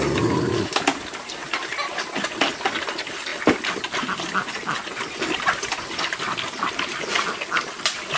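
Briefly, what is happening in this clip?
Black pigs eating from shallow feed troughs: constant wet chomping and smacking made of many small clicks, with short grunts and ducks quacking now and then.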